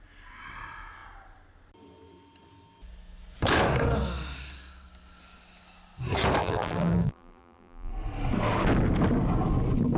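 A gloved fist strikes a wooden board clamped in a bench vise: a sudden loud thud about three and a half seconds in, and the board does not break. A second loud sound of about a second follows, then a long rough loud noise through the last few seconds.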